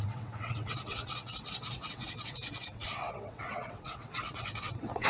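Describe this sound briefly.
Marker tip rubbing back and forth on paper, colouring in an area with quick, scratchy strokes.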